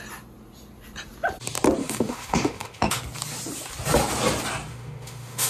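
A string of short, dog-like whimpers and yelps, several in quick succession from about two seconds in.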